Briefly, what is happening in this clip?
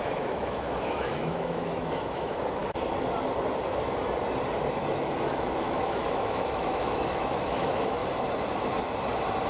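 Diesel passenger train pulling into a station and running slowly along the platform with a steady rumble.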